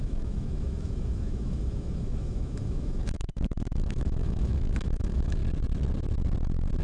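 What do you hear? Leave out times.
Jet airliner landing, heard from inside the cabin.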